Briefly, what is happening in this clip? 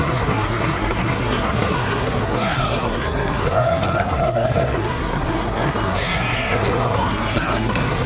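Boulder Dash wooden roller coaster train running fast along its wooden track: a loud steady rumble and clatter of the wheels. Short yells from the riders break through several times.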